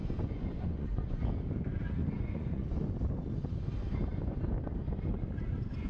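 Loud, uneven low rumble of wind buffeting the microphone over open water.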